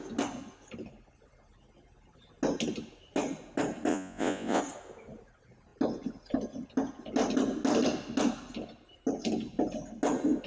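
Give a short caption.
Chalk writing on a blackboard: quick taps and scratches of the letter strokes, in four bursts with short pauses between them.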